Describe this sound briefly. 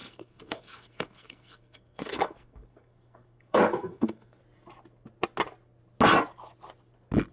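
Plastic shrink-wrap being torn and crinkled off a hockey card box, in a string of irregular crackles and rustles with handling knocks, over a faint low hum.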